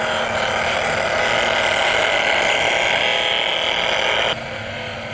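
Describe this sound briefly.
LGB garden-scale model locomotive running on the track, its electric motor and gearing whirring.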